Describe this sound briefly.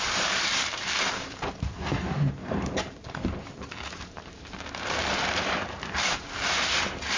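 Gloved hands squeezing and kneading new sponges soaked with liquid soap in a tub of thick foam: wet squelching in repeated uneven bursts.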